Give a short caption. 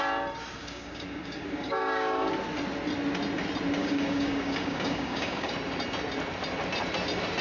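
Diesel locomotive horn at a grade crossing.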